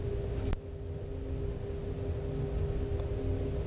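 Steady low machinery hum with a held tone, and a single sharp metallic click about three quarters of a second in, as a hex key is turned in the pilot valve's nut on the purifier bowl.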